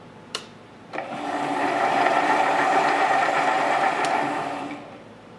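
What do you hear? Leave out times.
Three sharp clicks.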